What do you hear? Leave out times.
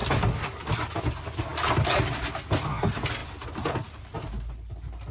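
Camper shower wall board being pulled loose and torn out by hand: irregular knocks and scrapes.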